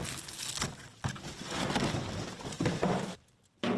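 Cardboard packing and plastic wrap crinkling and crushing as a soft-top frame is pulled out of its packaging, with many small crackles and knocks. Near the end it stops briefly, then a sharp knock.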